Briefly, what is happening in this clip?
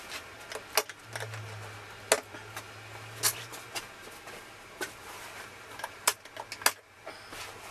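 Irregular metallic clicks, clinks and rattles of hands and tools working fasteners and parts while taking the top off a motorcycle's air filter housing, over a low steady hum.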